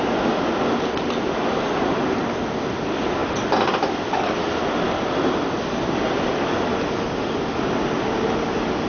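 Subway train running through a station: a steady rumble and rattle of wheels on rail, with a short clatter about three and a half seconds in.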